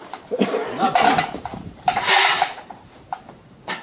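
Metal clatter and irregular knocks as a motorcycle is rolled off its stand, with a louder scraping rush about two seconds in and a few sharp clicks near the end. The engine is not running.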